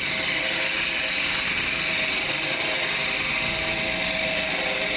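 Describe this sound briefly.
Electric walk-behind concrete grooving saw running steadily as its water-cooled blade cuts a groove into a concrete floor: a continuous grinding noise with a strong high hiss and no breaks.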